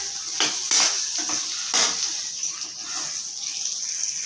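Spatula knocking and scraping against a pan while stirring carrot slices into a masala, with several sharp strikes in the first two seconds and a faint steady sizzle after.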